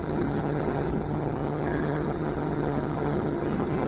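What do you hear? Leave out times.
Steady road noise inside a car cabin: tyres and engine rumbling while driving slowly on a slushy, snow-covered highway.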